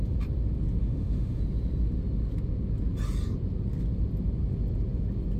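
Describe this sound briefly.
Steady low rumble of cabin noise inside an Airbus A320 airliner descending on approach, engine and airflow noise heard through the cabin.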